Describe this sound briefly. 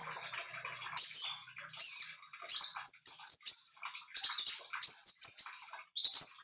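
A caged konin songbird singing a rapid, non-stop chattering trill ('trotol') of high, dense notes, in long runs with brief pauses.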